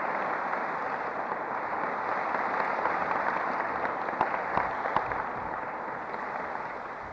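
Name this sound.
audience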